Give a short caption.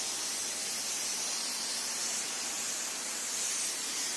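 Borewell drilling rig at work, a loud steady rush and hiss of water and slurry being blown out of the bore.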